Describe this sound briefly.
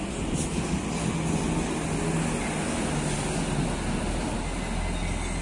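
Busy road traffic, with buses and trucks driving past.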